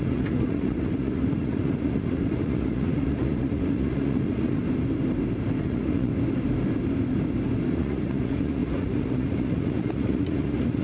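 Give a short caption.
Steady cabin noise inside a Boeing 737-800 airliner during its descent: the jet engines and the air rushing past the fuselage make an even, low drone.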